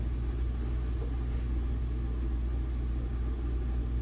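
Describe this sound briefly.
Steady low hum inside an NJ Transit Multilevel rail coach standing still.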